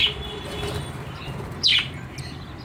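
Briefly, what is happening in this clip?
Lovebirds chirping.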